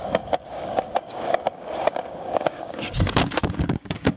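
Skateboard wheels rolling on a concrete footpath, clicking regularly over the joints in the pavement. A little over three seconds in comes a loud clattering impact as the board-mounted camera falls off and hits the concrete.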